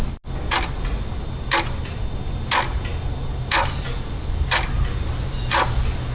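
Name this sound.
clock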